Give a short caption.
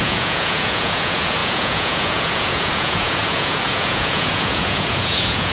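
Strong wind buffeting the microphone: a steady, loud rushing noise with a heavy low rumble.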